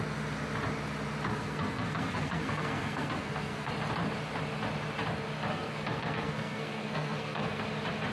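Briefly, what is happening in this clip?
New Holland FR9060 self-propelled forage harvester with a Kemper 460 maize header chopping standing corn: a steady machine drone with several whining tones.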